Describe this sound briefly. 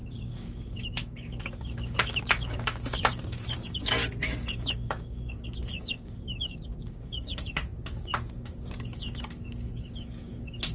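Young chicks peeping, with rapid short chirps and scattered sharp clicks.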